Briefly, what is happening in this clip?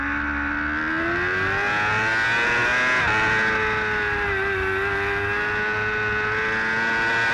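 Race motorcycle engine at high revs, heard onboard, pulling hard out of a corner under wide-open throttle.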